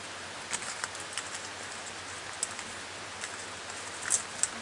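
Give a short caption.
Origami paper being folded and creased by hand: irregular soft crackles and rustles of the paper over a steady hiss.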